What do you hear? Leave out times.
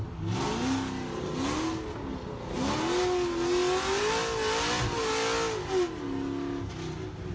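Drift car engine revving hard, its pitch swinging up and down over and over.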